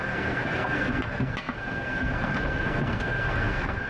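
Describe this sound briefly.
Steady mechanical noise with a thin, steady whine.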